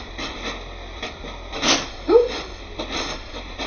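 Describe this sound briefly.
Plastic bag crinkling and rustling in irregular short crackles as a cat noses into it and it is held open.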